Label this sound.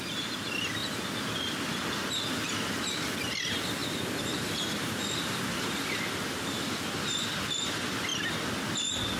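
birds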